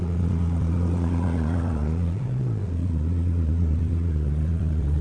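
C7 Corvette's 6.2-litre V8 running loud and steady, its engine speed shifting slightly about halfway through.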